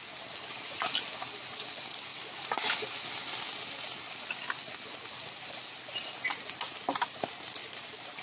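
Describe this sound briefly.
Wood fire crackling faintly under a spit-roast.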